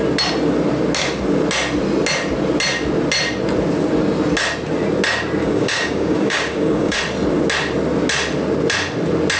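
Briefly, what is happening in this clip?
Hand hammer striking red-hot rebar on an anvil, forging out a blade.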